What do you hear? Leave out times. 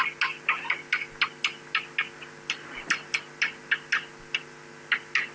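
Chalk tapping and scraping on a blackboard as block capital letters are written.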